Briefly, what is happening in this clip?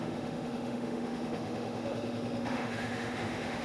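An engine running steadily at idle, out of sight.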